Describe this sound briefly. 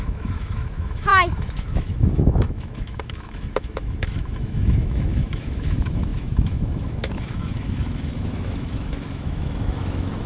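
Bicycle ride heard from a bike-mounted camera: wind rushing over the microphone and tyre noise on asphalt, with scattered clicks and rattles.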